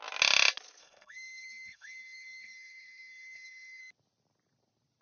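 A mallet knocking on wood, then a random orbit sander's motor spinning up with a rising whine, holding a steady high whine that dips once and recovers, and cutting off suddenly.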